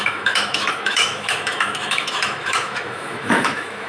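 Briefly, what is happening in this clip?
Spoon clinking and scraping against a small glass bowl while stirring cornflour into water to make a slurry.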